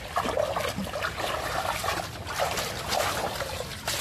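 Muddy shallow water splashing and dribbling as a woven bamboo scoop basket is swept through a ditch pool and lifted out, in a quick run of small splashes with a louder one about three seconds in.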